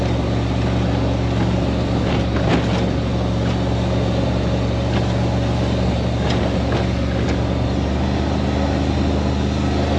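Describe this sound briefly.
A 27-foot Baja powerboat's engine running steadily under way, with water and wind noise.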